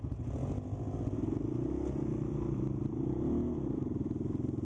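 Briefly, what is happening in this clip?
Polaris Sportsman ATV engine running under way, its pitch rising and falling with the throttle.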